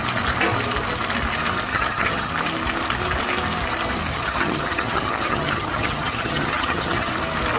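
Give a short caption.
Rabbit pieces and sliced onions cooking in a stainless steel pan on the stove: a steady quiet sizzle from the simmering juices, with faint scattered crackles.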